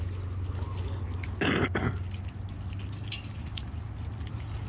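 A person coughs about one and a half seconds in: one loud cough followed at once by a shorter, weaker one.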